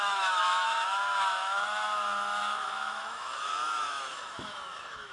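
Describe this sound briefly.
Small handheld rotary tool running at high speed, its whine wavering up and down in pitch as it grinds away the plastic of a car key fob around the transponder chip.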